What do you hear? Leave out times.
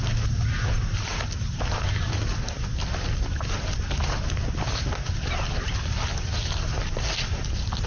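Dogs and a person moving through grass: scattered footfalls, rustling and small clicks over a steady low rumble, with no barking.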